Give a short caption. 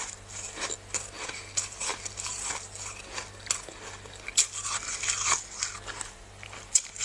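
Flaky freezer frost crunching and crackling in repeated bursts of sharp clicks as it is scraped and eaten, over a faint steady low hum.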